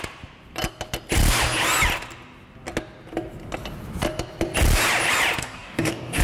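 Milwaukee Fuel cordless power tool undoing a 1981 MGB GT's 19 mm (3/4 in) rear hub nuts. It runs in short bursts of under a second, a few times over, with a whining motor pitch that rises and falls. Small metallic clicks of socket and nuts come between the bursts.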